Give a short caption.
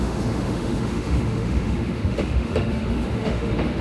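Hankyu 1000 series electric train pulling away from the platform, its motor whine rising in pitch as it gathers speed. The wheels clack over the rail joints more and more often as the cars pass close by, and the sound grows steadily louder.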